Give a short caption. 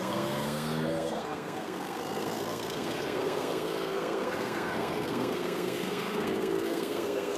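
A stream of classic scooters, Vespas and Lambrettas, riding past one after another, their small two-stroke engines buzzing and rising in pitch as each rider opens the throttle.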